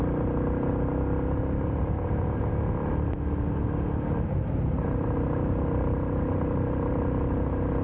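A 350 cc motorcycle's engine running at steady road speed, heard from the rider's seat over a low wind and road rumble. About halfway through, the engine note shifts, then holds steady again.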